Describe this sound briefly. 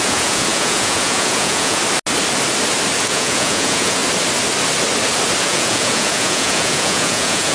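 Waterfall rushing.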